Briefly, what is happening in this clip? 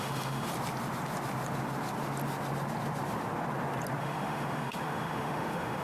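Water and sand sloshing and washing over the riffles of a plastic Keene gold pan as it is swirled and dipped in a tub of water.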